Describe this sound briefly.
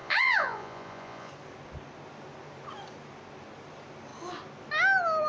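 A one-year-old baby's high-pitched vocal squeals.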